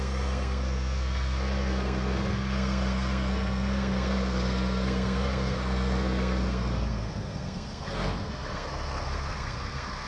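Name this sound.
truck engine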